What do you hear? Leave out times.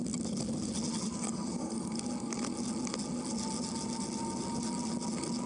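Steady rolling noise of a bicycle on the road, tyre rumble mixed with wind on a low-mounted microphone beside the crank.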